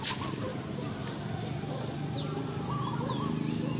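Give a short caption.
Insects droning steadily with one high whine.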